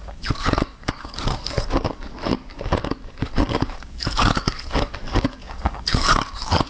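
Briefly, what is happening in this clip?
Close-up crunching and chewing of frosty, snow-textured ice, a rapid run of crisp crunches one after another.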